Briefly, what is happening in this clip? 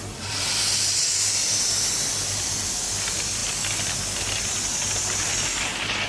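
A drawing tool dragged across paper, drawing long straight lines.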